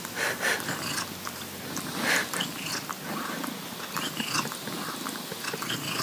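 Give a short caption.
Cat grooming a person's hair: faint, irregular licking and nibbling, soft wet clicks and smacks of tongue and teeth, a little louder now and then.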